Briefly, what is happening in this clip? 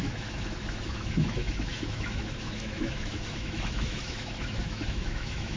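Water sloshing and trickling over a steady low mechanical hum, with a few light knocks.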